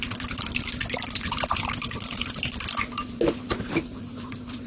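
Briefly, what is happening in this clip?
Neobiani (seasoned minced-meat patties) sizzling in oil in a frying pan, a dense crackling hiss.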